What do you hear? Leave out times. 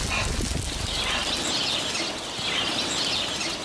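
A flock of birds taking flight.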